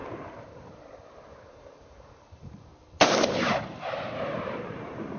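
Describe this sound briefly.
Bushmaster XM15 AR-15 rifle firing single shots.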